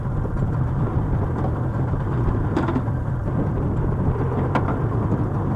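A small wooden fishing boat's engine running steadily under way, a low, even drone, with two short sharp knocks about two and a half and four and a half seconds in.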